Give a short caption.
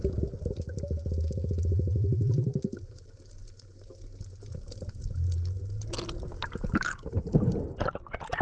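Underwater sound picked up by a diver's camera while spearfishing on a reef: muffled water movement and bubbling, with recurring low hums and scattered clicks.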